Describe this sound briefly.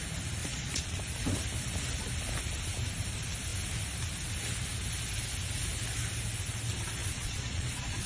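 Meat sizzling on a charcoal grill with a steady hiss, and a few sharp clicks of metal tongs against the meat and grill.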